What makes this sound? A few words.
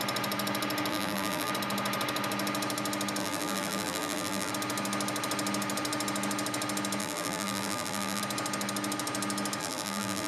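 lathe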